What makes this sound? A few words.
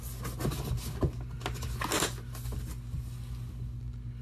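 handling objects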